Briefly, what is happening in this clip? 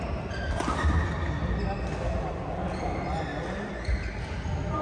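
Badminton hall sounds: rackets striking shuttlecocks.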